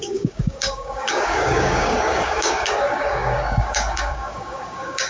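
The small electric fans of a cooling fan jacket start up about a second in and run with a faint steady whir and a thin high whine. Several sharp clicks of the jacket's inline controller buttons are heard along the way.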